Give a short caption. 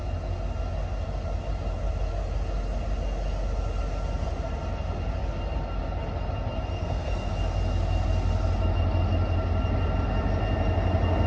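Freight train hauled by a Medway class 335 diesel locomotive approaching and passing close by.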